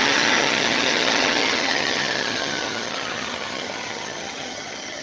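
Electric drill driving an open Eaton Fuller 18-speed Road Ranger gearbox in low crawler gear, its gears churning through oil. The drill's whine slowly drops in pitch and the sound grows quieter as it slows.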